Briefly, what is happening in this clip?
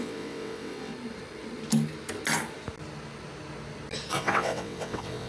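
A handful of sharp metallic clinks and knocks as sheet-metal fan parts are handled and set down on a wooden workbench.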